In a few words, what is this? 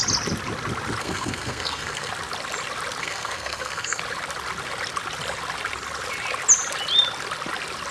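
birds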